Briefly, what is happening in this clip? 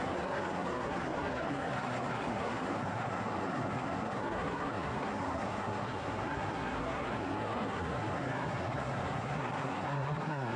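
Jet airliners' engines.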